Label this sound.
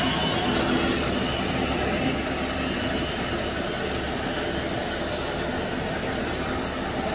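machinery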